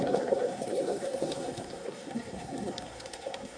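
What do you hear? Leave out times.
A scuba diver's regulator breathing underwater.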